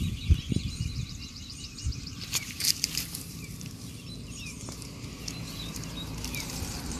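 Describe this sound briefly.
Outdoor ambience.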